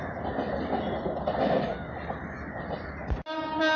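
Steady rumbling railway noise, broken by a sharp click about three seconds in, then an Indian Railways locomotive horn starts sounding near the end, one loud held tone.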